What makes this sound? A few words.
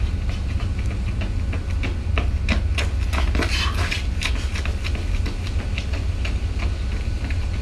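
footsteps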